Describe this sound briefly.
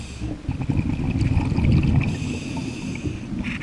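Scuba diver breathing through a regulator underwater.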